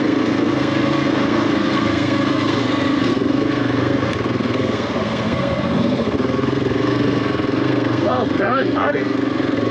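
Adventure motorcycle engine running steadily at low revs while the bike rides along a trail.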